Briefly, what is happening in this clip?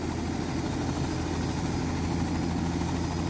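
Turbine helicopter with a two-bladed main rotor running loud and steady on the pad, with a high thin whine that creeps up in pitch.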